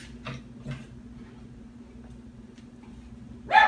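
A dog barking once near the end, a single short loud bark from a dog wanting to be let back into the house. Two faint knocks come in the first second.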